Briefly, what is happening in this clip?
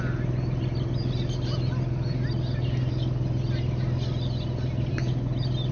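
Small work vehicle's engine running at a steady idle.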